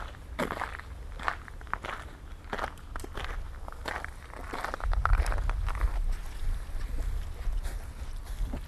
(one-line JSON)
{"title": "Espace culturel Assens, Baumpflege", "date": "2011-10-02 15:11:00", "description": "französiche Gartenpflege im Welschland, Assens Espace culturel", "latitude": "46.61", "longitude": "6.63", "altitude": "646", "timezone": "Europe/Zurich"}